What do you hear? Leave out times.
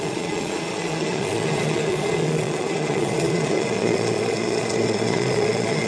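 Semi-hydraulic metal-cutting band saw running and cutting through a steel pipe under flowing coolant: a steady machine sound.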